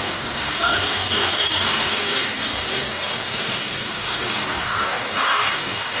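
Batter-coated prawns deep-frying in a pan of hot oil: a steady sizzling hiss.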